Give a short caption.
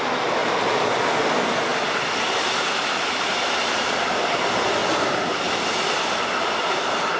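Two electric passenger trains passing close by. The first, a red electric locomotive hauling passenger coaches, runs past with a steady rushing rumble and a faint ringing of wheels on rail.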